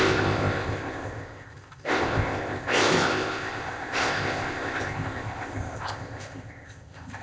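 Electric winch on an overhead hoist running in short spells, stopping and restarting a few times as it lowers a heavy outboard motor onto the transom brackets. It fades out near the end.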